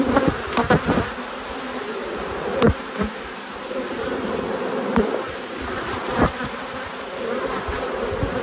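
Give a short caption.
Honeybee colony humming steadily over an opened hive, with a handful of sharp knocks and scrapes from a metal hive tool prying frames apart.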